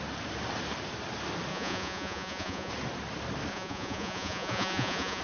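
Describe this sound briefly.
Sea surf washing over a rocky shore, with wind buffeting the microphone.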